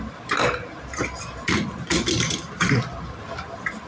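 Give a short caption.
Irregular light clicks and taps of a plastic LED bulb being handled, turned in and pulled out of its bayonet lamp holder on a hard table.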